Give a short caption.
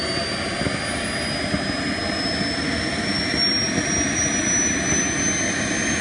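Model jet turbine in a large radio-controlled F-100 Super Sabre running on the ground. A steady jet rush carries a high whine that climbs slowly in pitch as the turbine spools up.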